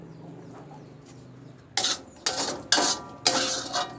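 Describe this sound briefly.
Metal spatula scraping and knocking against a wok and plates while fried noodles are served out.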